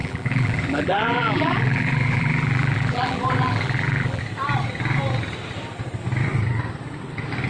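A motor vehicle engine running steadily nearby, with people's voices around it; a drawn-out call rises and falls in pitch about a second in.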